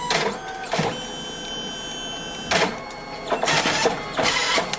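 Photo printer printing and ejecting photo strips: a steady motor whine stops near the start, followed by several short whirring, clattering bursts, most of them in the last two seconds, as the paper is fed and pushed out.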